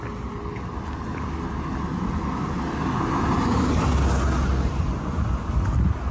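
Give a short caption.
A vehicle passing by.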